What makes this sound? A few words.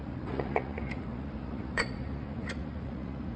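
seal installer tool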